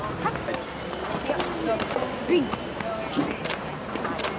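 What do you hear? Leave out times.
Indistinct chatter of several voices, with scattered sharp clicks.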